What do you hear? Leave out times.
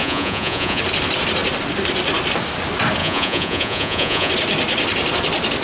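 Coloured pencil scratching back and forth across paper in rapid shading strokes.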